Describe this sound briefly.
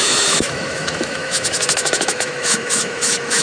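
Drywall knife and mud pan being worked, scraping and rubbing.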